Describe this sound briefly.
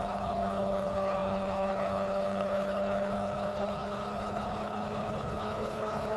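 Sports car engine in a highway roll race: a steady cruising note that creeps slowly up in pitch.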